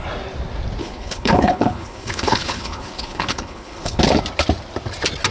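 Split birch and aspen firewood clattering and knocking together as pieces are pulled from a stacked woodpile. There are several sharp wooden knocks, the loudest about one and a half seconds in and again past the middle.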